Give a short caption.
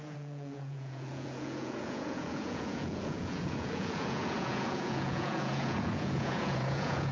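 Twin-engine propeller airplane's engines and propellers droning with a steady low hum, growing steadily louder as the aircraft flies closer.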